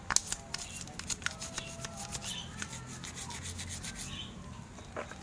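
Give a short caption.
Small carburetor parts being cleaned by hand: irregular scratchy rubbing and scraping strokes with light clicks of metal parts, coming in spells with short pauses between.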